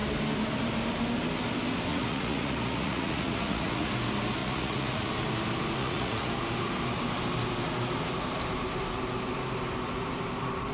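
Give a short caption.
Rubber-tyred Santiago Metro Line 1 train running, its traction motors whining over a steady rumble.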